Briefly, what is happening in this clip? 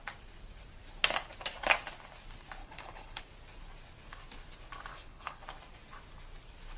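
Scattered light clicks and taps of small hard-shelled candies (M&M's) being picked out of a plastic bowl and set down on a plate, a few louder clicks among many faint ones.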